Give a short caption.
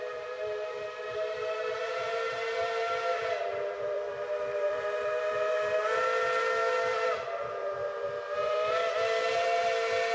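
Steam locomotive whistle (Tweetsie Railroad No. 12, a 4-6-0) held in one long multi-tone chord that grows louder as the train approaches.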